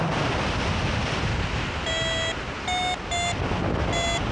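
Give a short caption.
Paragliding variometer beeping in short, irregular beeps whose pitch shifts from beep to beep, the vario's signal that the glider is climbing in lift.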